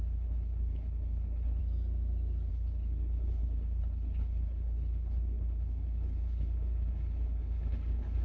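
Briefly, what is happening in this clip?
A stationary car's engine idling steadily, heard from inside the car.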